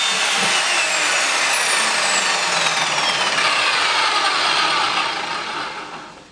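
Evolution Rage 210 SMS mitre saw's motor and blade spinning down freely after a cut. A whine falls steadily in pitch over the rush of the spinning blade and fades out about six seconds in.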